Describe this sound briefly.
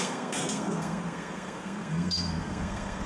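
Scattered knocks.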